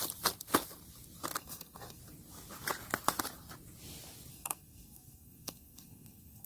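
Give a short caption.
Cardboard box and packaging being handled close up, crinkling and tearing in irregular bursts, with scattered sharp clicks and rustles as raisins are opened and shaken out.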